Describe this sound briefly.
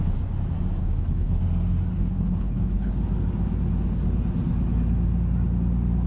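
Engine of a river tour boat running as it manoeuvres just off the pier: a steady low drone that swells and eases a little.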